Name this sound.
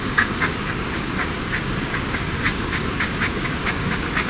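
pencil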